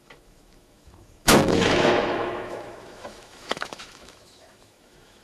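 A single rifle shot about a second in, its report rolling away and fading over the next second and a half. A few sharp clicks follow about a second later.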